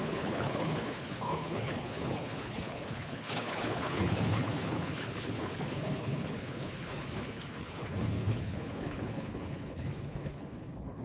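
Steady heavy rain with low rolls of thunder swelling about four and eight seconds in. The high hiss of the rain thins out just before the end.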